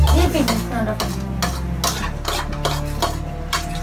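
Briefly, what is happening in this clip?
Metal forks clinking and scraping against noodle bowls as several people eat quickly, with many short clicks throughout.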